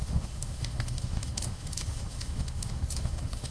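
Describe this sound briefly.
Log fire burning in a fireplace: a steady low rumble of flames with frequent sharp crackles and pops from the burning wood.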